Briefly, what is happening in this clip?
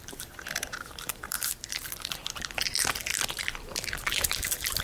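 Italian greyhounds chewing popcorn.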